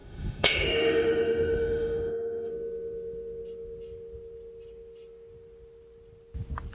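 Steel plate gong target struck by a 260 Remington bullet: one sharp clang less than half a second in, then a ringing tone that fades slowly over about six seconds.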